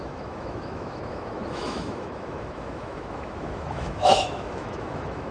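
A karateka's forceful exhalations during a kata, a softer one about one and a half seconds in and a short, much louder one near the three-quarter mark, over steady wind noise on the microphone.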